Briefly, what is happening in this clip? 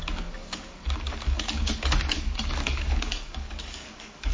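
Typing on a computer keyboard.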